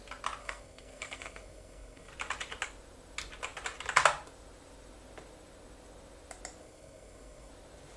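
Typing on a computer keyboard: a run of quick key clicks for about four seconds, ending in a louder cluster of strokes, after which only a faint steady hum remains.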